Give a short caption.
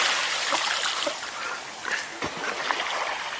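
Water splashing and churning at the surface as a fish school scatters from attacking blacktip reef sharks.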